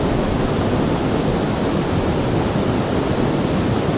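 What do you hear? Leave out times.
Waterfall: a steady, unbroken rush of falling water, with no change in level.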